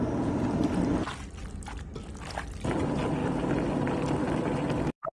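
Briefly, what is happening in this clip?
Water bubbling at a boil in a stainless steel pot with napa cabbage leaves blanching in it. After a quieter stretch with a few clicks, cabbage doenjang soup bubbles at a boil.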